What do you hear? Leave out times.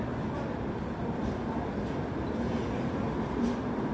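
Shatabdi Express passenger coaches rolling past along a station platform as the train arrives: a steady rumble of wheels on the rails with a low hum under it and occasional clicks.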